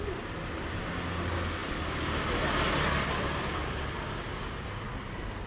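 A motor vehicle driving past on the street, with a low engine hum, growing loudest about two and a half seconds in and then fading.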